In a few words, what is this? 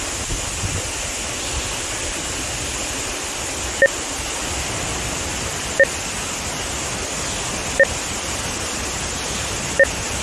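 test beep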